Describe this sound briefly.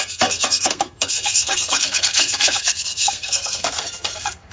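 A fast, irregular run of rough scraping or filing strokes by hand on a hard surface.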